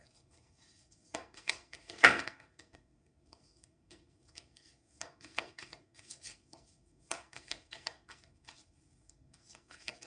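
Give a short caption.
A deck of round tarot cards being shuffled and handled, with cards laid down on a cloth.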